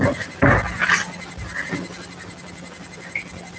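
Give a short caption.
Handling on a tabletop among papers.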